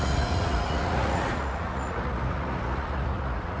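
Steady road-traffic noise: a low, even rumble of passing vehicles.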